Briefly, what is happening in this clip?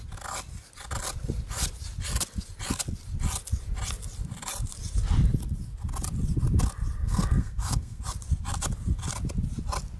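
Knife blade shaving thin curls off a dry stick to make feather sticks.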